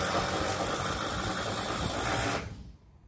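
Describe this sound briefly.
Power drill driving a roofing screw into metal roof sheeting. It gives two short bursts.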